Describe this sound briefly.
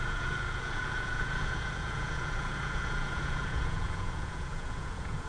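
Motorcycle engine running steadily while riding along a road, a continuous low rumble with a steady whine above it and road and wind noise.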